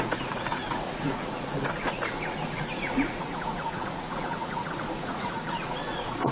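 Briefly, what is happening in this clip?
A woodpecker striking at a snake at its nest hole in a tree trunk.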